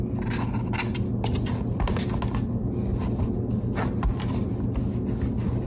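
Hands gathering and pressing soft fresh chhena against a ceramic plate: faint scraping and rubbing, with two small knocks about one and a half and four seconds in, over a faint low hum.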